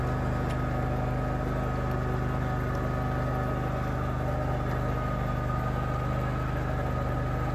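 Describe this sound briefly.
Cub Cadet GT2544 garden tractor's engine running steadily under load while dragging a lowered blade through sand, with a steady high whine from its BDU-10 hydrostatic transmission.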